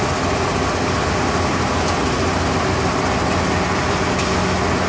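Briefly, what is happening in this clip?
Sand-making plant machinery running steadily, belt conveyors turning with the plant's crushing and washing machines. The noise holds an even level throughout, with several steady hum tones.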